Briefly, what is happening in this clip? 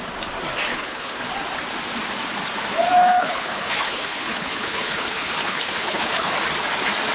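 Mountain river rushing steadily, growing a little louder.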